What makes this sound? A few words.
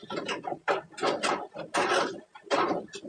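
strainer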